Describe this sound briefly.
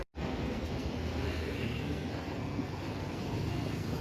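Double-decker coach passing close by with its diesel engine running.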